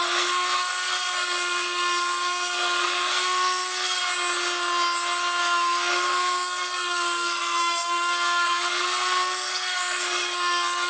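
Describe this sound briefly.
High-speed rotary tool on a home-built copy-milling machine running steadily with a slightly wavering whine, its bit cutting into a turning wooden lure blank with a rasping wood-cutting noise.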